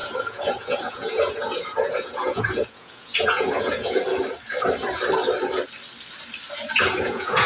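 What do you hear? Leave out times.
Chicken pieces frying in hot oil in a nonstick pan: a steady sizzle.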